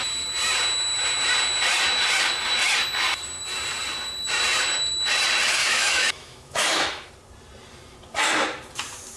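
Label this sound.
power drill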